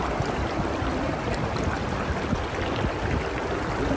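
Shallow mountain river rushing over stones and rocks, heard from just above the water surface: a steady, even rush of water.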